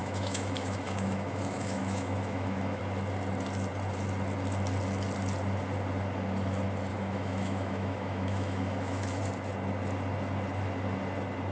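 Boiled potatoes being crushed and mixed by hand on a plate with chopped onion and coriander leaves: faint soft squishing and pattering over a steady low hum, with a couple of sharp clicks about half a second in.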